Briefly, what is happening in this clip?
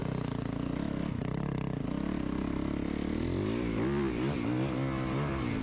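Yamaha dirt bike engine being ridden, its pitch rising and falling again and again with the throttle and gear changes.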